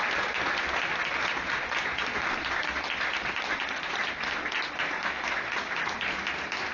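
Audience applauding, a dense patter of clapping at first that thins out into more separate claps in the second half.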